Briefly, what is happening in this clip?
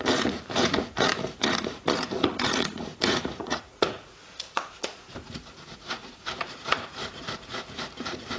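Ratcheting 10 mm socket wrench clicking in quick runs as the fog light's mounting screw is backed out, with short pauses between the runs.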